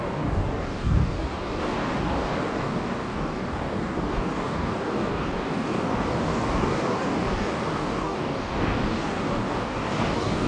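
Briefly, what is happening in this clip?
Ocean surf washing up a sandy beach close to the microphone, rising and falling with each wave, with wind buffeting the microphone.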